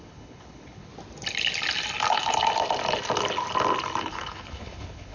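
Water poured from an electric kettle into a ceramic mug, starting about a second in. It splashes for about three seconds, then tails off in a few drips.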